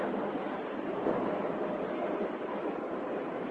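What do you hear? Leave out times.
Car assembly-line factory noise: machinery running continuously with frequent metallic clanks and knocks.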